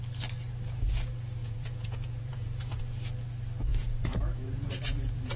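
Trading cards and plastic card holders being handled: a few light, irregular clicks and rustles over a steady low hum.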